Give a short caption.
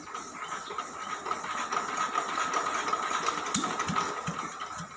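Diesel engine of a welding generator being turned over with a flame-assisted start: it coughs and chugs a few times over a steady hiss, puffing smoke, but does not catch.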